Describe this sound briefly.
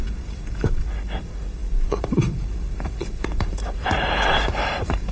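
Scattered light knocks and clicks over a steady low hum.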